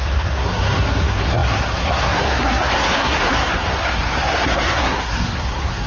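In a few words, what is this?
sea waves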